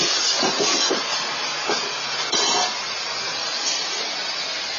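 A person falling down wooden porch steps: a few light knocks and thumps in the first second or so, then a short, louder scuffing noise about two and a half seconds in. Under it all is the steady hiss of a fixed outdoor camera's microphone.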